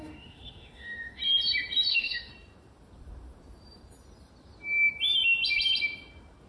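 A songbird sings two short phrases of quick chirping notes, about a second in and again near five seconds in, over faint outdoor background hiss.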